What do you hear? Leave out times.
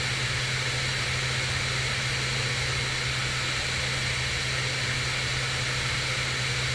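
Cirrus SR22's six-cylinder piston engine and propeller droning steadily in flight, with an even hiss of rushing air over it.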